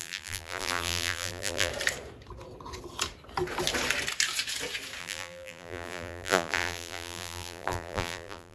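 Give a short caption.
Tape and plastic film being peeled and torn off by hand, in a run of irregular rips and crinkles.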